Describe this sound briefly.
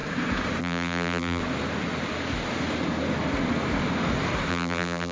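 Surf washing up a pebble beach.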